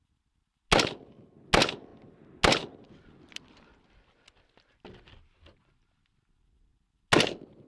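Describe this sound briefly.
Rifle shots from a mid-length AR-15 carbine in 5.56 NATO.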